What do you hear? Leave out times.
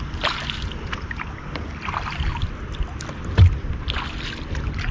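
Kayak paddle strokes on calm lake water: repeated splashes and drips from the blades alongside a Wilderness Systems Tsunami 120 touring kayak.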